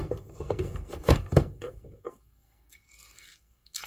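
A quick run of knocks and clatters over the first two seconds: a plastic rice paddle and the rice cooker's nonstick inner pot being handled, with rice and water in the pot. Then it falls quiet.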